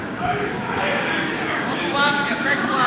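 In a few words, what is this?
voices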